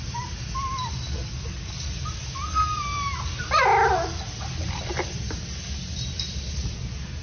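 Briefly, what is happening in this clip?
Young puppies whimpering.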